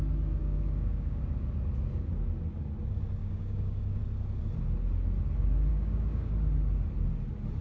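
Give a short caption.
Diesel engine and drivetrain of an ADL Enviro 400 double-decker bus, heard from inside the passenger saloon.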